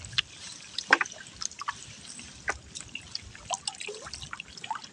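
River water dripping and splashing off a wet trammel net as it is hauled in by hand: scattered, irregular drips and small splats.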